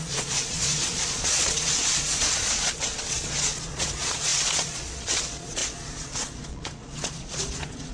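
Uneven rustling of someone walking with a handheld camera, with scattered sharp clicks and a faint low hum; it grows quieter in the second half.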